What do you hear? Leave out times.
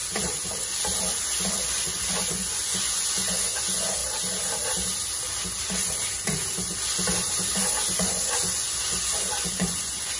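Shrimp sizzling in a granite-coated nonstick wok while a wooden spatula stirs them, scraping and knocking against the pan. There is a steady frying hiss throughout.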